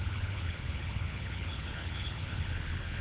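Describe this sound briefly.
BMW motorcycle engine idling steadily, a low even hum.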